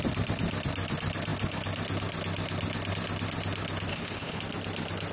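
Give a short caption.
1991 GMC Sonoma's 2.5-litre Iron Duke pushrod four-cylinder idling with its valve cover off, its valvetrain making a fast, even ticking over the engine's hum. The tick persists despite new hydraulic lifters and a replaced cam gear; the owner is unsure whether it is normal and notes some rockers look fairly dry.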